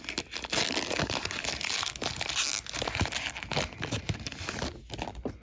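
Wrapper of a retail sports card pack being torn open and crinkled: a dense run of crackling with sharp snaps, one of the loudest about two-thirds of the way through, dying away about five seconds in.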